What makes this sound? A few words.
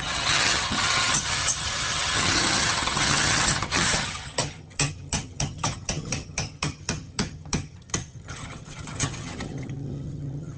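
drill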